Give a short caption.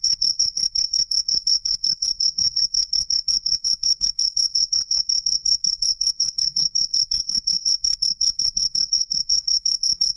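Male black field cricket calling: a high, steady-pitched chirp made by rubbing its wings together, repeated rapidly and evenly.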